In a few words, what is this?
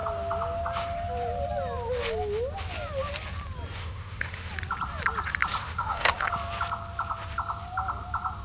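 wolf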